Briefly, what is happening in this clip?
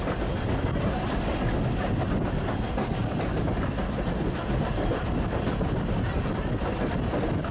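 Canadian National No. 89 steam locomotive running with a steady rumble of wheels on the rails.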